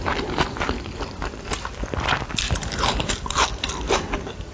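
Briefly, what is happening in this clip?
Close-miked chewing of food eaten by hand, with frequent sharp, irregular crunches and mouth clicks.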